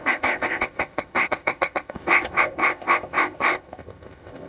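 Mallard hen-style quacking on a duck call. A quick run of short quacks gives way, a little past halfway, to six louder, evenly spaced quacks, and the calling stops about four seconds in.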